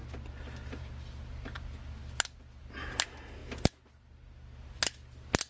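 Sharp clicks of hard plastic as the housing and strain-relief parts of a Neutrik powerCON TRUE1 cable connector are handled and pushed together: about five clicks spread through the second half, the loudest about three and a half seconds in. A low steady hum runs underneath and drops away at that loudest click.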